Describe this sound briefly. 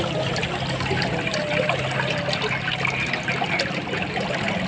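Water in a small, swift-flowing ditch running and trickling steadily.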